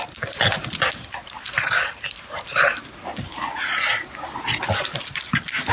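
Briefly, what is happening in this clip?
An English mastiff puppy and a pug play-fighting: scuffling, short growls and metal collar tags jingling.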